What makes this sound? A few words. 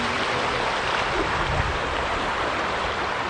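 creek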